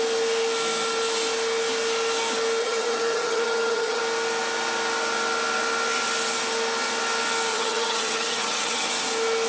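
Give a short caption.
PhlatPrinter MKII CNC machine running steadily, its spindle whining while it cuts RC airplane parts out of a foam sheet. Lower motor tones come and go as the cutter moves.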